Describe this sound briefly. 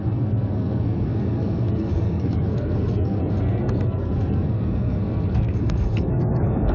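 Cabin noise inside an Airbus A320-family jet airliner: a steady low rumble of engines and airflow.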